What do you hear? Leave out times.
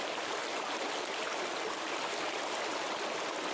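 Shallow mountain creek flowing and trickling over rocks: a steady, even rush of running water.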